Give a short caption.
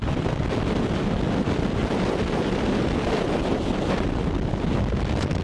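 Freefall wind rushing over and buffeting an action camera's microphone during a tandem skydive.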